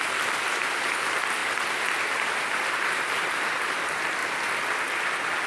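Large audience applauding steadily, a dense even clapping.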